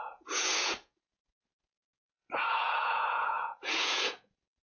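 A man taking deep, forceful breaths through his mouth as a breathing exercise. There are two rounds: each is a breath of about a second followed straight away by a short, sharp hiss, with a pause of about a second and a half between the rounds.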